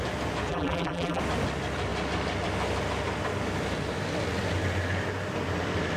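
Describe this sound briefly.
Caterpillar 385B LME mass excavator's diesel engine running steadily under load while it digs, with a deep hum that swells for long stretches and a high whine that comes and goes over it.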